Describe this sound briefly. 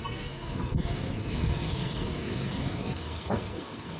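Crickets trilling steadily, faint and high-pitched.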